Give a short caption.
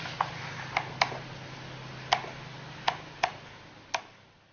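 Book pages being handled and turned.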